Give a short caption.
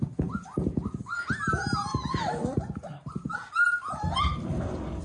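Puppies yipping and whining as they play, their cries high and sliding in pitch, over a rapid clatter of clicks from claws on a tile floor.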